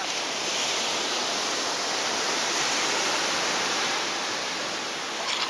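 Ocean surf breaking and washing up the beach: a steady rushing that swells over the first few seconds and then eases.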